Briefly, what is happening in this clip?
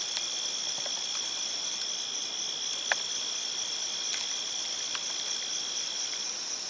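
Steady high-pitched insect chorus.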